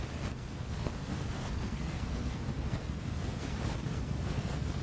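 Wind buffeting the microphone: a loud, steady rush of noise with gusts.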